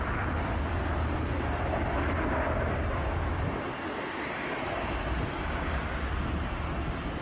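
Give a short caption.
McDonnell Douglas MD-88's twin rear-mounted Pratt & Whitney JT8D turbofans at takeoff power: a loud, steady jet roar with a heavy low rumble through the takeoff roll and rotation.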